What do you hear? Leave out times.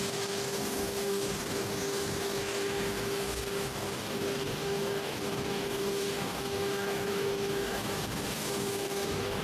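Steady machine noise from a CNC nesting router line with its loading and unloading tables running: a constant humming tone over a broad hiss.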